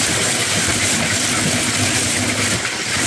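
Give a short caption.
Steady rush of running water. Part way through it becomes quieter and thinner.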